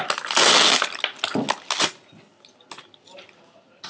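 Oreo cookies being snapped in half: a loud crunch about half a second in, followed by a few short sharp clicks as the pieces break and are set down.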